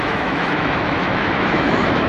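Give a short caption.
Aerobatic jets flying overhead.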